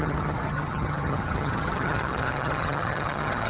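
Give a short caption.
Motor vehicle engine running with road noise: a steady low rumble that rises and falls slightly with the engine.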